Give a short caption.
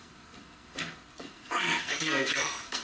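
Metal clanking of a long wrench and socket worked on a rear axle hub nut.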